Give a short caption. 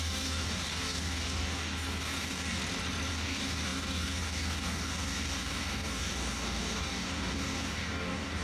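A large engine running steadily, with a deep, even hum and no change in speed.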